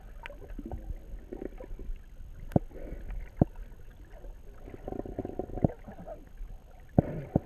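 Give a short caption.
Muffled underwater sound of water swirling and sloshing around a submerged camera, swelling and fading, with many irregular sharp clicks and knocks.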